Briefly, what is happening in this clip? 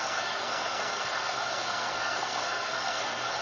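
Whirlpool Duet WFW97HEDC front-loading washer's direct-drive drum tumbling a load of towels in the final rinse water. A steady wash of water noise runs throughout, and the low sound of the turning drum comes and goes in stretches.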